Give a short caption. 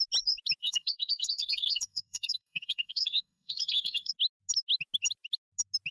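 European goldfinch singing: a long, fast, tinkling twitter of rapid notes in near-continuous phrases, with a few short breaks.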